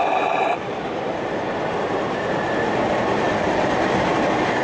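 Radio-controlled model trucks running on an indoor layout: a steady running noise with a few held tones, which changes abruptly about a second in to a softer, hissing mix.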